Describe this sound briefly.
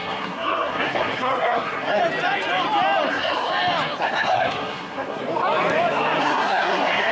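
Match sound at a football ground: overlapping, indistinct shouts and calls from players and spectators, with a few sharp thuds of the ball being kicked.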